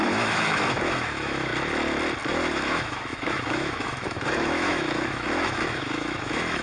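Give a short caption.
Dirt bike engine running while riding a rough trail, the engine note repeatedly rising and falling as the throttle opens and closes, with frequent clattering knocks from the bike over bumps.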